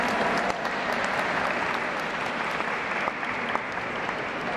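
Crowd applauding, a steady patter of many hands clapping, inside a large domed stone hall.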